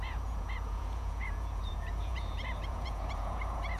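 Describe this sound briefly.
Birds calling in a series of short, repeated honking notes.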